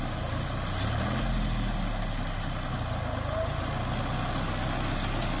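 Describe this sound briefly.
Deutz-Fahr Agromaxx 4050E tractor's diesel engine running steadily under load while driving a round straw baler.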